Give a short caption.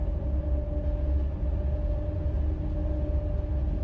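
Rd2 electric locomotive running with a freight train.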